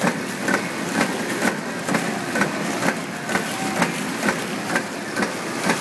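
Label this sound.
wrapping machine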